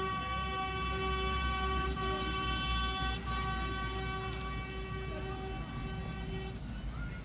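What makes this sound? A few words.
vehicle horn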